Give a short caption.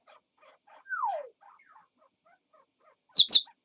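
African grey parrot vocalizing, which the title presents as its imitation of special crow sounds.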